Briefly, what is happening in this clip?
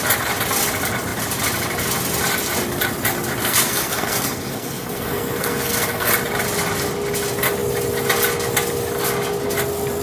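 Supermarket ambience: a steady hum from the refrigerated display cases under general store noise, with rustling from the phone being handled.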